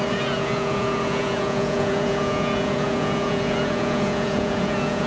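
Garbage truck engine running steadily, heard from inside the cab, with steady high tones over it while the truck's hydraulics unload the garbage.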